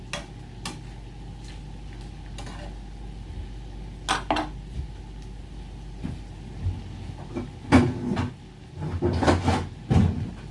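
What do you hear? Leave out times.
Kitchen clatter.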